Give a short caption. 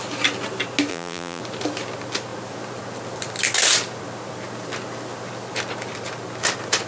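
Small plastic craft-kit pieces being handled and fiddled with: scattered light clicks and taps.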